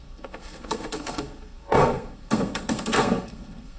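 Handling noise: a run of light clicks and taps, with one sharp knock about two seconds in.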